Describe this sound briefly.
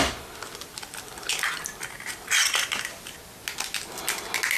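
A knife chopping chives on a wooden cutting board in irregular strokes.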